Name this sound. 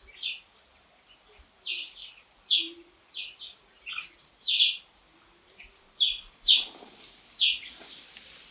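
bird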